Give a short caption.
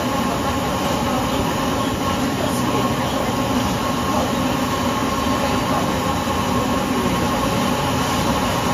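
Oil sizzling steadily in a large wok as battered chunks deep-fry, a mesh skimmer stirring through them, over a steady low rumble.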